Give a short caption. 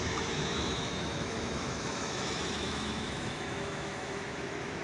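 Modern low-floor electric tram running past close by on street rails and moving away.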